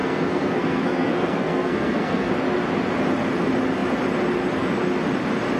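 Passenger train running at an underground station platform: a steady, even noise with a faint low hum, without change in level.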